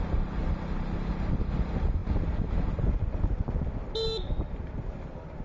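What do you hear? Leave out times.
Motorcycle riding over a rough dirt road: a steady low rumble of engine and road noise.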